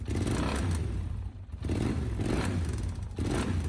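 Yamaha TRX 850's parallel-twin engine running, its throttle blipped in three short revs that rise and fall about every one and a half seconds over a steady idle.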